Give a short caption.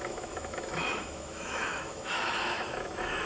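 A man breathing heavily and sniffing through his nose in a series of breathy rushes.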